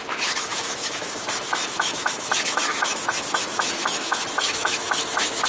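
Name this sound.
knife sharpening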